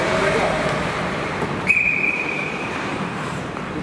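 Ice hockey referee's whistle: one sharp, steady blast about two seconds in, lasting about a second and a half, blown to stop play before a faceoff, over the murmur of voices in the rink.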